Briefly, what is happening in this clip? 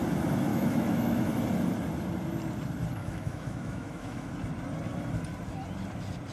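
Claas tractor's diesel engine running steadily under heavy load while pulling a reversible plough through the soil.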